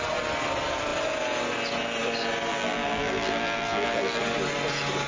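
Several classic racing motorcycle engines running hard through a corner, their pitch dropping and rising as the bikes brake and accelerate.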